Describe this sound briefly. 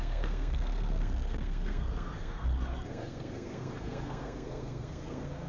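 Busy city street ambience.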